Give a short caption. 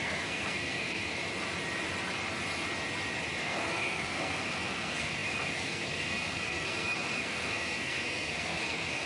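Steady, loud machine noise from an automatic glass-cutting line, a constant hum with a strong high hiss, with a few faint clicks scattered through it.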